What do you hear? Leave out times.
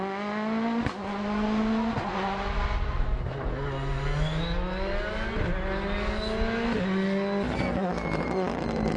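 Several rally cars one after another, each engine revving hard and changing up through the gears as it drives past, with tyre squeal at times. The engine sound cuts abruptly from one car to the next several times.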